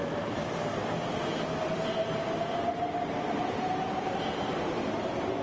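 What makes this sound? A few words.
train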